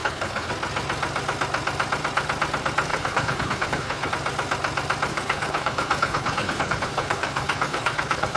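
Tractor engine running steadily with a rapid, even chugging beat, which cuts off suddenly just after the end.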